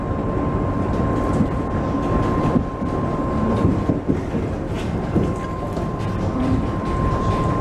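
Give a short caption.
Tram running, heard from inside the passenger car: a steady rumble of wheels on the rails with a constant whine above it that wavers slightly in pitch, and a few light clicks.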